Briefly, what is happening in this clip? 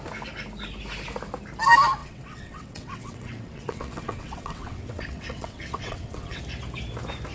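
Ducks feeding from a tray, their bills dabbling and tapping in a fast, continuous patter of small clicks.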